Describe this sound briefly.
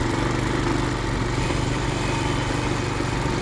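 Trail Master MB200 mini bike's small single-cylinder four-stroke engine running steadily under throttle while the bike is ridden.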